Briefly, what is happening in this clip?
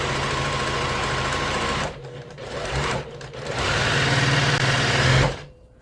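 Domestic sewing machine stitching a quilt seam in four runs with short stops between.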